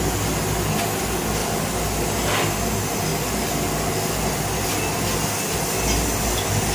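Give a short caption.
Gas stove burner running under a tawa of rotis: a steady low rumble, with a few light clicks as the roti is handled.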